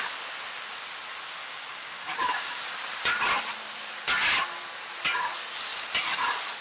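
Leafy greens sizzling and steaming in a large wok over a wood fire, with a metal spatula scraping and tossing them against the pan several times.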